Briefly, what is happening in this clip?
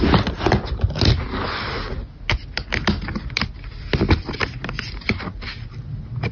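Clicks and scrapes of plastic discs being handled in a Blu-ray case, as the disc hubs are pressed to free the discs. Several sharp clicks are scattered through.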